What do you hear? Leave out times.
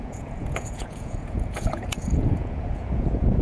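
Low rumbling wind and handling noise on a kayak.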